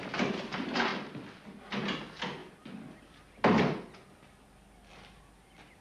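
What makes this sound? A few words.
door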